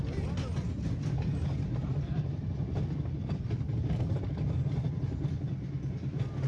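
A 1952 Allan Herschell kiddie coaster car running on its steel track, heard from on board: a steady rumble of the wheels with a quick clatter over the rail joints.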